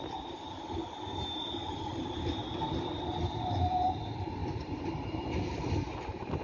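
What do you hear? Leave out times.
Articulated low-floor RET Citadis tram rolling past close by: a steady rumble of wheels on rail and traction equipment.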